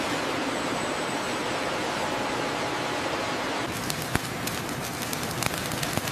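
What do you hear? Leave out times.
Steady hiss of factory background noise.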